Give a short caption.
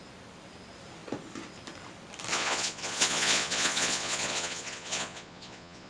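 A thin plastic bag crinkling in irregular bursts as hands dig into it and pull out strands of sai mai spun sugar.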